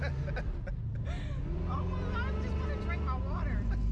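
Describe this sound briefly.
Supercharged Oldsmobile Cutlass accelerating hard.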